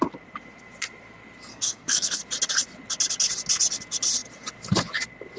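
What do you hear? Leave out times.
Handling noise of a plastic-bagged jersey and cardboard boxes: irregular rustling and scraping in spells, with a few light knocks.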